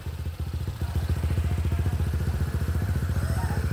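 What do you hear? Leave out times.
Honda ADV160 scooter's single-cylinder engine idling through an EXOS RX-7 aftermarket exhaust.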